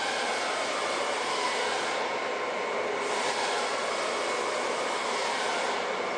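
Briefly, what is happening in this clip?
Cincinnati Gilbert Model J CNC horizontal boring mill running, with a steady machine whine. Drive whines slide down in pitch again and again as the spindle head traverses down the column.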